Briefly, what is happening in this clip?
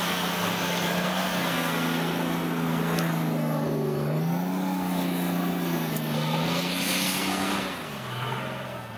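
Off-road 4x4 engine working hard under load, its revs rising and falling repeatedly.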